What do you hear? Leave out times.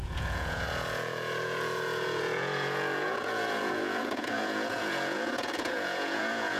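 Formula offroad buggy engine at hard throttle on a steep sand hill climb.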